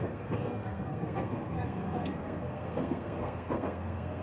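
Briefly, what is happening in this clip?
Steady rumble and rattle inside a moving train carriage, with scattered clicks and faint voices in the background.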